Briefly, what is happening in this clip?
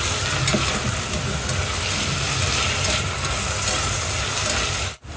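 Sliced onions with cashews and curry leaves frying in oil in a stainless steel pot, stirred with a spatula.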